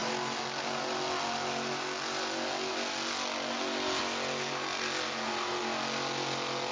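Monster truck's engine running loud and revving as it drives on the dirt track. Near the end the crowd starts cheering and shouting.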